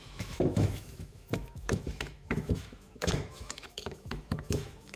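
Flathead screwdriver prying and levering at the seized housing of an old BMW electric water pump, giving irregular clicks and knocks, with the sharpest knocks a little past halfway.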